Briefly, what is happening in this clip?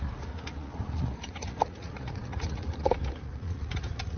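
Bicycle rolling over an uneven paved sidewalk: a steady low rumble from the tyres with scattered rattles and clicks as the bike and mounted camera shake, and a couple of brief squeaks.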